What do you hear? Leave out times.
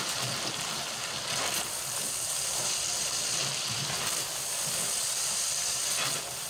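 Chicken strips and julienned carrots sizzling in oil and soy sauce in a wok, stirred with a silicone spatula.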